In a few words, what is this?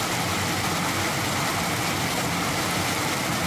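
water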